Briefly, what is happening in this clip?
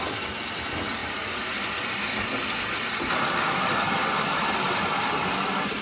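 LSWR S15 4-6-0 steam locomotive No. 506 and its train drawing steadily closer, the rumble of wheels and rail noise growing louder.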